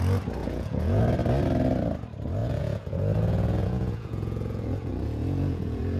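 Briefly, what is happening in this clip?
Enduro dirt bike engines revving hard and easing off under load on steep climbs, in repeated rising and falling surges.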